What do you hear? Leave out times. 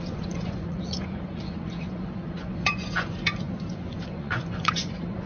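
Soft wet plops and light clicks, scattered and irregular, as cubes of set jelly are spooned into a glass jug of milky sago drink, over a steady low hum.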